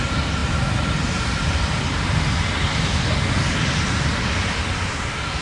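Steady rumbling noise of Terran 1's first stage in flight, its nine Aeon 1 methane-oxygen engines heard from the ground, easing slightly near the end.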